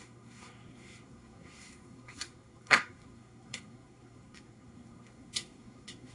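A few light clicks and knocks of kitchen containers and utensils being handled, one sharper knock about two and a half seconds in, over a low steady hum.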